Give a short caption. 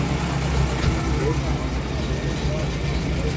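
GAZ-21 Volga's four-cylinder engine running steadily at low revs as the car manoeuvres at walking pace.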